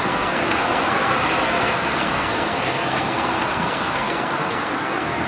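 A G:link light-rail tram rolling slowly into a stop, its running noise mixed with a steady hum of street traffic. A faint high whine sits over it, strongest midway.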